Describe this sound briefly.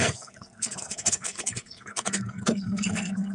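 Handling noises around a kadai of fish curry on a gas stove.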